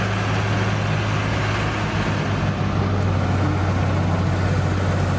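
Large six-wheeled fire truck's diesel engine running steadily: a loud low hum with a broad rushing noise over it.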